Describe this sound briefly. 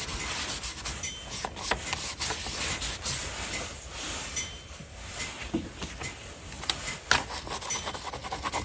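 Pastel and crayon sticks scratching and rubbing across sketchbook paper in quick, irregular strokes, faint throughout.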